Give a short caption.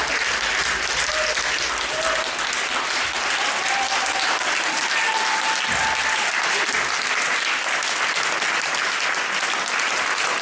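Audience applauding steadily, a dense patter of many hands clapping, with a few voices faintly through it.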